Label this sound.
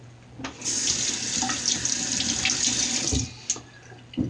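water tap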